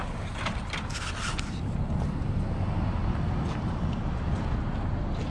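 A motor vehicle running close by: a low, steady rumble that grows a little louder after the first two seconds, with a few light clicks in the first two seconds.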